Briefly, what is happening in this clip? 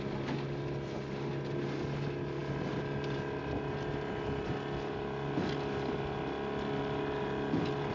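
Mercury outboard motor running steadily at an even pitch, driving a small aluminium dinghy along, over a steady wash of water and wind noise.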